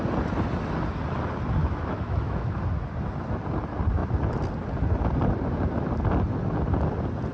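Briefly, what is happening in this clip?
Wind rushing over the camera's microphone while riding a bicycle: a steady, noisy rumble that swells now and then.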